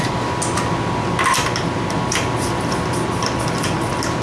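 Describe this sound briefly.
Metallic clicks, clinks and knocks as a car's front wheel is fitted back onto the hub and its lug nuts are handled and started on the studs.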